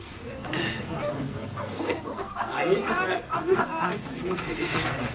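People talking in a large room, several voices at once with no clear words.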